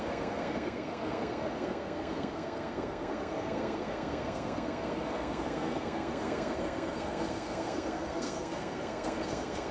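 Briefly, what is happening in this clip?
Empty iron-ore freight cars rolling past at steady speed: a continuous loud rumble of steel wheels on rail.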